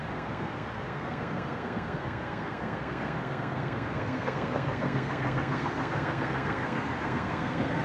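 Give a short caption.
A steam locomotive working up the line in the distance, heard as a steady rush that slowly grows louder as it approaches.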